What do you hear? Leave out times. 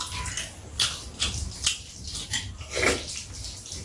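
Metal chopsticks and spoons clicking and scraping against bowls and a metal serving tray as two people eat, with several brief ringing clinks.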